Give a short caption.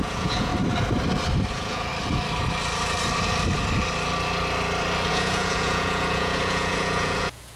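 Quad bike with a front-mounted Rammy Brush cutter 120 ATV mowing on a slope: the cutter's small petrol engine and the ATV engine run steadily, with uneven low thumps for most of the time.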